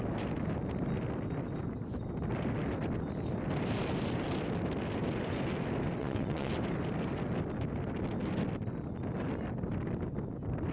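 Loud, steady wind buffeting the microphone over the rumble of a herd of Camargue bulls running across dry, dusty ground.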